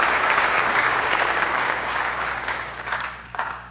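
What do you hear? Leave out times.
Audience applauding.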